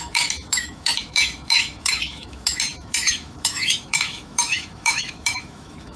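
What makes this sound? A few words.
spoon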